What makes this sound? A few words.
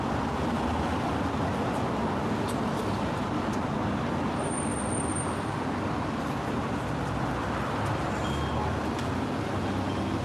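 background chatter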